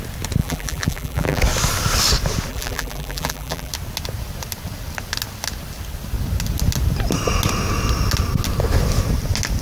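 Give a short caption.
Small campfire of split sticks crackling, with many irregular sharp pops.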